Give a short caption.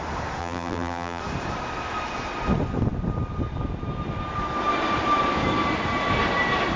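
Airbus A321neo's CFM LEAP-1A turbofan engines at takeoff power during climb-out: a steady jet roar with a high whine on top.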